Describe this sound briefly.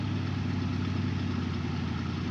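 Truck engine running steadily.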